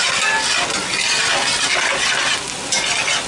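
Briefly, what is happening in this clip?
Diced onions sizzling in oil in a stainless steel pan, stirred and scraped around with a spoon in quick, irregular strokes over a steady frying hiss.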